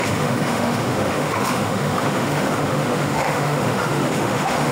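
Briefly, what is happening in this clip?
Steady outdoor background noise, an even hiss with no calls from the bird, broken by a few faint short clicks.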